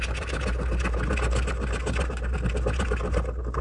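A copper penny scraping the silver coating off a lottery scratch-off ticket in rapid, continuous back-and-forth strokes.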